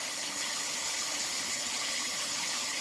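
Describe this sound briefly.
Chainsaw mounted on a wheeled carriage running steadily at an even pitch as its bar cuts down through a large log.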